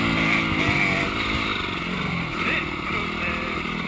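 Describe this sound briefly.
Motocross dirt bike's engine heard from on the bike, revving up and falling back again and again as it is ridden round a dirt track.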